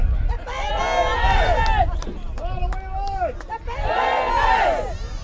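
Spectators shouting and cheering after a try, several voices calling out over one another, louder about one and a half seconds in and again about four and a half seconds in.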